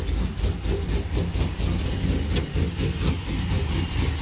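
A 5.7 HEMI V8 in a 1997 Dodge Ram 1500 idling while it warms up, with an uneven, choppy lope from its performance cam.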